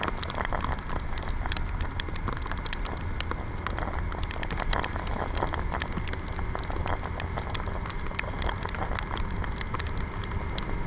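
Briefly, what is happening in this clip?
Riding a motorbike in the rain: raindrops strike the handlebar camera as many short, scattered clicks over a steady low rumble of wind and road noise.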